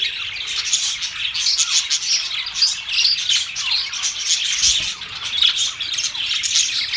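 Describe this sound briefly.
A flock of budgerigars chattering and chirping together in a dense, continuous stream of short, high calls.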